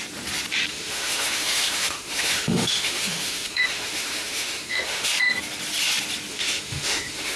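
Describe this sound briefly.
A paintbrush scrubbing paint across a board in quick, repeated scratchy strokes, with a few short light clinks in between and a faint steady hum underneath.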